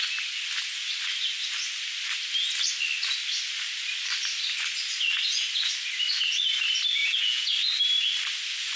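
Songbirds chirping and singing, many short calls that grow busiest in the second half, over a steady hiss with scattered soft ticks.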